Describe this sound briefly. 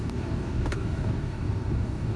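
Ford Ranger engine idling warm with the HVAC on, heard from inside the cab.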